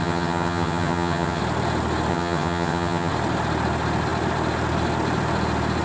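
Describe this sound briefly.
Fordson Super Major tractor's diesel engine idling steadily.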